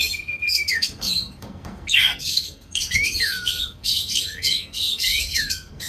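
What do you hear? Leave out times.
Indian ringneck parakeets chirping and calling nonstop.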